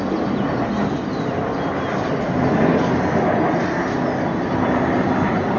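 Jet engines of a formation of HAL Kiran Mk II trainer jets flying overhead: a steady, rushing jet noise that grows a little louder about two and a half seconds in.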